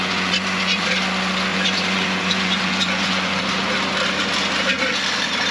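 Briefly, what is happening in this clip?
A John Deere tractor's engine running steadily under load as it pulls a chisel plow across a field.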